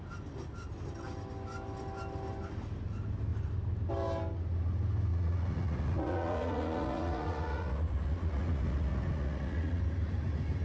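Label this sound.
train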